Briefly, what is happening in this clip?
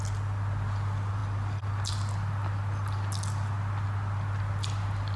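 Close-up eating sounds of a person chewing rice and fish curry and mixing it by hand, with scattered short clicks and squishing at irregular intervals, over a steady low hum.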